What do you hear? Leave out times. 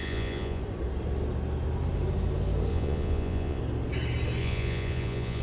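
BNSF diesel freight locomotives rumbling past at close range, with a steady engine drone and regular wheel clicks over the rail.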